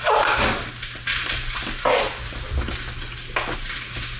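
A spoon scraping through a pot of thick cooked maja blanca and scooping it into a foil tray: three louder scrapes about a second and a half apart, with light clicks of the utensil in between.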